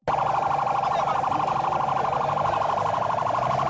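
Siren sounding loud and continuous at a steady pitch with a fast pulsing warble, starting just after the opening, over a low steady hum.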